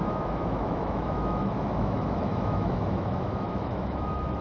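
Steady rushing rumble of wind and road noise picked up while cycling through city streets. A faint high whine comes and goes a few times.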